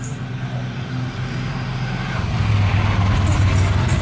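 A motor vehicle engine running steadily with a low hum that grows louder about two and a half seconds in.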